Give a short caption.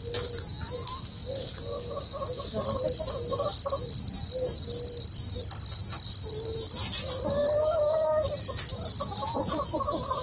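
Domestic hens clucking in a coop, short soft calls one after another.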